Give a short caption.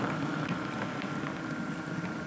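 Accurascale OO gauge class 37 model locomotive running slowly over set-track points: a faint steady motor hum with scattered light clicks of the wheels on the rails.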